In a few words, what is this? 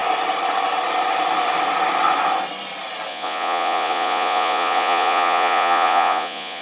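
metal lathe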